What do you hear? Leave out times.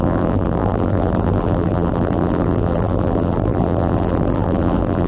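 A fishing boat's engine running at a steady pace, a constant low drone with no change in speed.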